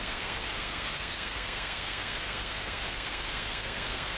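Steady hiss of recording noise, even and unchanging, with no other sound standing out.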